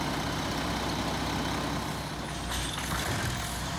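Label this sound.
garbage truck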